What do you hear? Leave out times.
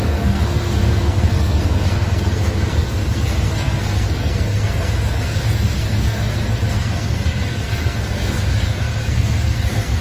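Freight train passing close by: the steady low rumble of covered hopper cars rolling over the rails.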